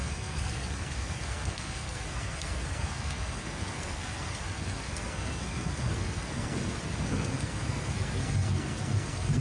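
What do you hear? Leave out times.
Thunderstorm.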